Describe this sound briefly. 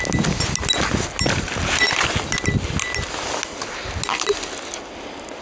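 Handling noise from a handheld camera being moved and set down among river stones.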